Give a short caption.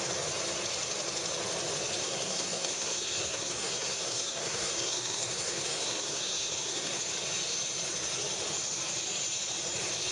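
Single-engine turbine helicopter idling on the pad with its rotor turning: a steady turbine whine and hiss over the rotor's rush, holding level throughout.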